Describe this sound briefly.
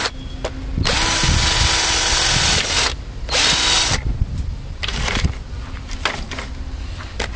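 Foster FK 38-21 21V cordless drill running with its bit grinding into hard, dry wood.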